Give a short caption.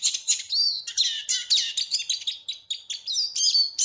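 A small songbird singing long runs of rapid, high twittering notes, broken by a few short pauses.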